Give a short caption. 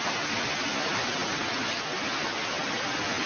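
Steady rush of running water flowing through hatchery egg trays, an even hiss with no breaks.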